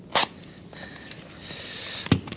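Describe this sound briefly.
Self-adhered ZIP System flashing tape being unrolled onto a window sill, its paper release backing peeling off and crinkling in short, irregular tearing rustles, with a few sharp clicks and taps.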